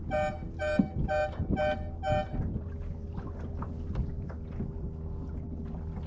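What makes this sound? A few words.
horn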